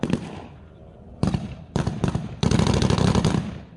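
Blank gunfire in a WWII battle reenactment: scattered single shots, then a sustained burst of automatic fire lasting about a second, starting about two and a half seconds in.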